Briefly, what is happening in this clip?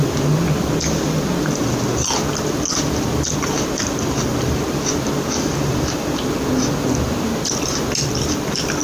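Close-miked chewing of a crisp seedless green grape.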